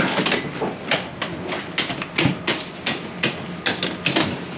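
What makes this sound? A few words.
clicks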